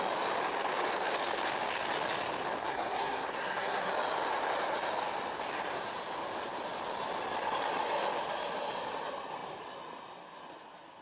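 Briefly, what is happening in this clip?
Freight train's tank cars and covered hopper cars rolling past at speed.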